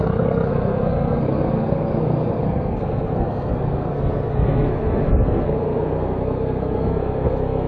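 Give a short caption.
Piaggio MP3 500 scooter's engine running steadily at road speed, with wind and road noise.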